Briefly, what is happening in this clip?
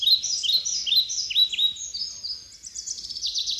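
Small songbirds singing.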